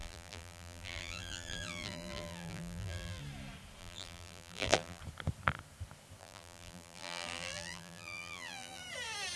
Door Hum and Whine
A door opens with a low hum, then closes with an additional accompanying whine.